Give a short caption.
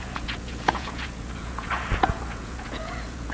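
Tennis ball struck by rackets on a clay court.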